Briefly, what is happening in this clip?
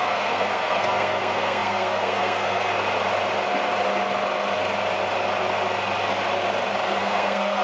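Automatic dumpling-making machine running steadily: a continuous mechanical clatter of its forming mechanism over a steady motor hum.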